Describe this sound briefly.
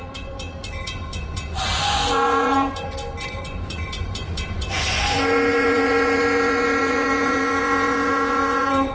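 Lead GP40's Nathan RS3L air horn, a very sick horn with dead chimes.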